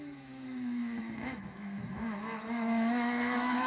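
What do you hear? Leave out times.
Competition car's engine revving hard as it climbs the course toward the listener, getting much louder.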